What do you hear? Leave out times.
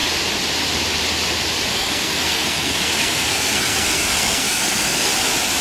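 Waterfall pouring into a rock pool: a steady, loud rushing of falling water.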